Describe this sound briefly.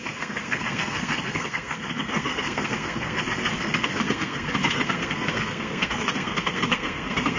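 Passenger carriages rolling past, wheels clicking steadily over the rail joints.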